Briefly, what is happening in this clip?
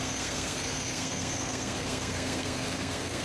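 Monsoon rain falling steadily.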